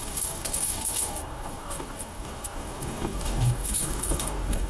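Light clicking and jingling inside a stopped car's cabin, over a low steady hum; a few small clicks in the first second and one sharper click about four seconds in.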